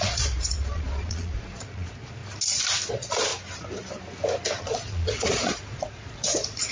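Scissors snipping and scraping through packing tape on a cardboard box, with the box flaps being pulled open: a string of short, sharp scratches and rustles of tape and cardboard.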